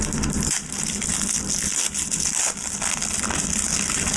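A trading card pack's wrapper crinkling irregularly as it is handled and opened, with a sharp click about three-quarters of a second in.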